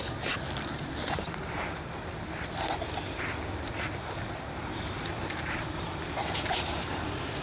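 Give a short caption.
Outdoor ambience of people talking at a distance, with water trickling in a small stream.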